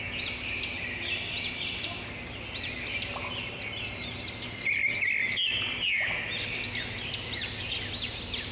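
Small birds chirping: a continuous stream of short, high, arching notes that grows busier and louder about four and a half seconds in, over a faint steady hum.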